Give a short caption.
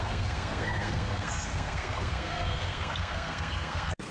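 Small mountain stream flowing, with short bird chirps now and then.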